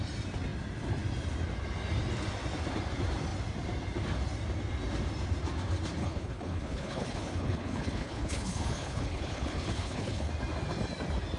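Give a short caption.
BNSF intermodal freight train rolling past: a steady, loud rumble of cars with a running clickety-clack of wheels over the rail joints.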